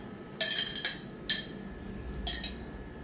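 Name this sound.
dishes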